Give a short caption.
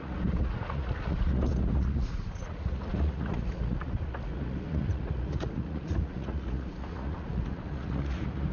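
Wind buffeting the microphone of a camera on a slow-moving vehicle, a gusty low rumble over the vehicle's running noise.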